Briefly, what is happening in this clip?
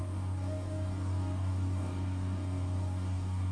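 Ford TW-35 tractor's six-cylinder diesel engine running steadily while pulling a disk through the field, heard from inside the cab as a constant low drone.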